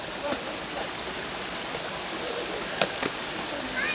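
Steady rushing hiss of Lower Yosemite Fall's falling water. Faint voices come and go, and there is a single sharp click about three seconds in.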